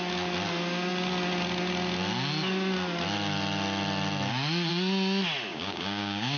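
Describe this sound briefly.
Two Stihl chainsaws, a 462 and a 400C, cutting through oak logs at the same time. The engines run at high revs, with their pitch dropping as the chains bite into the wood and climbing again as they clear, and the throttle eases off a few times between cuts.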